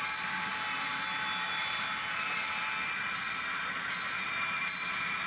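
Sound-equipped HO-scale model diesel locomotives, an Alaska Railroad GP38-2 and GP40-2, running with a steady diesel engine drone from their small onboard speakers. A high tone pulses through it a little more than once a second.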